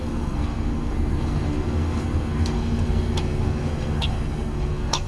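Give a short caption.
A Rocky Mountain Horse filly's hooves on arena sand.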